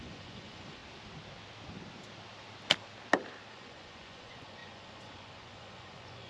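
An iron striking a golf ball, then about half a second later a second sharp crack as the ball hits a wooden utility pole.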